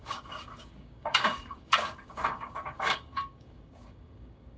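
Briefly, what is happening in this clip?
Charcoal briquettes clinking against each other and the steel charcoal basket as a gloved hand shifts them around.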